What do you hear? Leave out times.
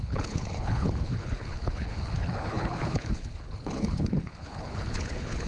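Wind buffeting the microphone of a camera on a mountain bike descending fast, mixed with the tyres rolling over a dry dirt trail: a loud, steady rush that dips briefly a few times.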